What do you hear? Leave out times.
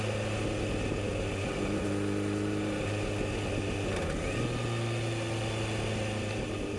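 Kawasaki Z900RS's inline-four engine pulling through the gears on the move, its note climbing and dropping back at each shift several times.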